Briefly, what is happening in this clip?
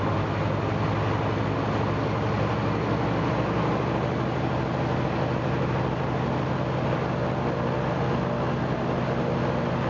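Ilyushin Il-14's Shvetsov ASh-82T fourteen-cylinder radial piston engine running on the ground with its cowlings removed, turning its propeller.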